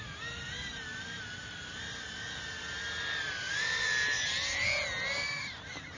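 Darwin FPV tiny whoop drone's small motors and ducted propellers whining, the pitch wavering up and down with the throttle. The whine grows louder and higher about three and a half seconds in as the drone climbs, then eases near the end.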